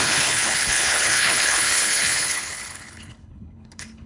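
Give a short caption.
Air ratchet with a Torx bit running, backing out the bolts that hold the cross member and intake ductwork.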